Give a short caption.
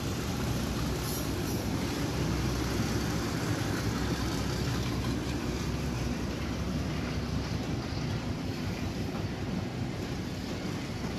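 Pakistan Railways Hitachi diesel locomotive approaching and passing.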